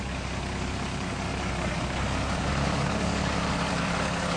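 Off-road truck engine running steadily.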